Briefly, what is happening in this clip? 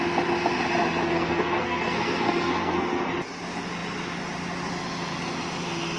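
Heavy construction machinery's diesel engine running steadily.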